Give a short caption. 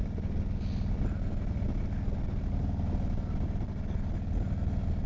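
Harley-Davidson Street Glide's V-twin engine pulling away and accelerating through the gears.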